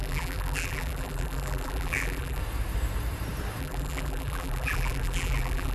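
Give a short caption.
Small birds chirping now and then, short high calls scattered through, over a steady low rumble.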